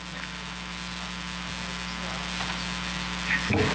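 Steady electrical mains hum from the microphone and sound system in a quiet pause, with a couple of faint knocks near the end.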